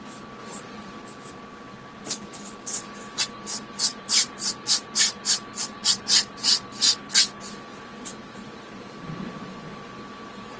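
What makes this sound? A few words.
pastel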